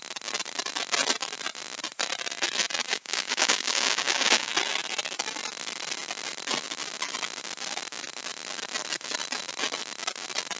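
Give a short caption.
Handheld router running continuously while its bit cuts a deep mortise into wood: a steady dense cutting noise with a crackly edge.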